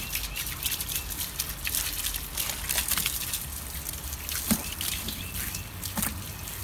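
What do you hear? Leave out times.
Garden hose spraying water onto a car wheel and tyre, the water splashing and trickling off onto wet concrete.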